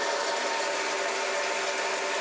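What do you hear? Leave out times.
Boxford AUD metal lathe boring the centre hole of a chuck backplate blank: a steady, loud cutting hiss from the boring bar over the even tones of the running lathe.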